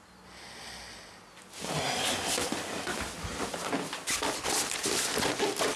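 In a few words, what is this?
footsteps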